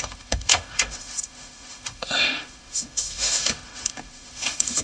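Plastic wiring plug being pulled out of the back of a Ford 6000CD car radio: a few sharp clicks about a second in as it comes loose, then quieter rustling of the cables and the plastic plug being handled.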